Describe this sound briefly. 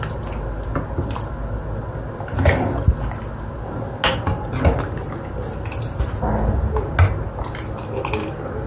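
Knife cutting coriander and parsley on a cutting board: scattered sharp taps at an uneven pace.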